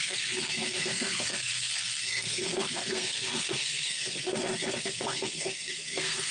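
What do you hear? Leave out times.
Thin-cut potatoes frying in oil in a heavy-bottomed kadhai, sizzling steadily, while a metal spatula stirs and scrapes them around the pan with frequent clinks and scrapes.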